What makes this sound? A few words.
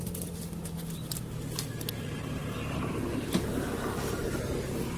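motor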